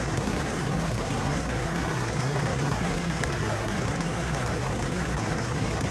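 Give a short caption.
Open-cockpit biplane's engine and propeller running steadily in cruising flight, with a low drone under an even rush of air, heard from a camera mounted on the airframe.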